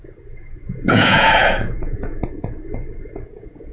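A man's heavy sigh: one loud, breathy exhale about a second in that fades within a second, followed by a few faint ticks.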